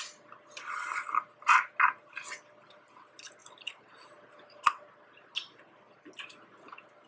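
Close-up wet chewing and mouth sounds of someone eating sauce-coated corn on the cob: a string of short, irregular smacks and squishes with a few sharp clicks, over a faint steady hum.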